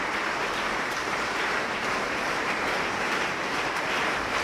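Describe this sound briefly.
Audience applauding in a church.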